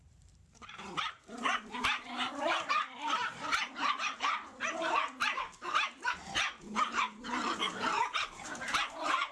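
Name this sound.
puppy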